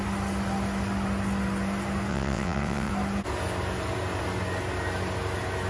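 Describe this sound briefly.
Yamaha 140 hp outboard motor running steadily with the boat under way, a constant hum over a low rumble.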